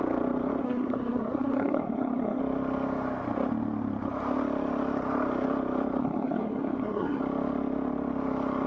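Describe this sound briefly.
Dual-sport motorcycle engine running at a steady road pace on a gravel forest track, heard from the rider's seat, its pitch easing and picking up a little now and then.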